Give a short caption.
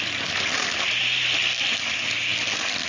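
Homemade battery brush cutter driven by a car AC blower motor, its trimmer head spinning through grass with a steady high whine that swells and dips as it is swept back and forth, and frequent crackling ticks of grass and debris being struck.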